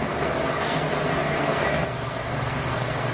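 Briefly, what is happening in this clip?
A steady mechanical hum from an unseen machine, with a few light clicks and taps as a plastic funnel is set in the engine's oil filler neck and an oil bottle is handled.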